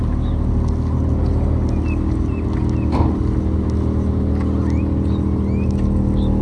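A vehicle engine idling steadily with an even low hum, and a single short knock about three seconds in.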